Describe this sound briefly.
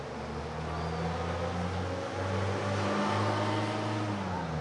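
A motor vehicle driving past.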